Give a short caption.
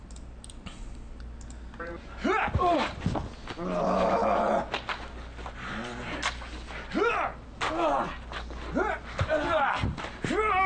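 Short shouts and grunts from actors in playback of fight-rehearsal footage.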